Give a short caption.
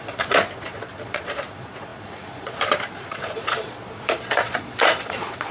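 Irregular clicks, knocks and scrapes of a metal-cased DVD drive being handled and slid into an aluminium drive bracket.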